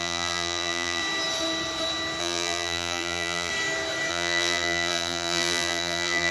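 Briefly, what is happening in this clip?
Two-spindle CNC wood router carving a wooden board. The spindle motors give a steady high whine over the cutting noise, with two brief drop-outs.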